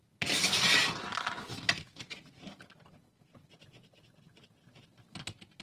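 A pencil eraser rubbed over the contact pads of a remote control's circuit board to clean oxidation off them: a scratchy rubbing, loudest for about a second near the start, then fading into faint light scrapes and ticks.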